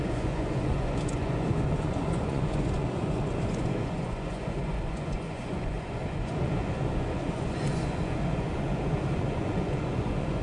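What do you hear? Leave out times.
Car driving at highway speed, heard from inside the cabin: a steady low road rumble with no breaks.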